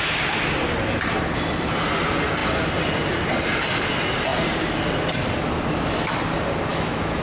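Steady assembly-line machinery noise with a low hum, and a few short, sharp metallic clicks and taps scattered through it.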